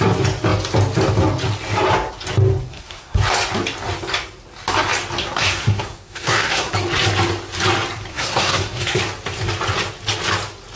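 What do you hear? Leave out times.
Rubber boots trampling wet lettuce and other food on a bathtub floor: a continuous, irregular run of squashing, crunching steps.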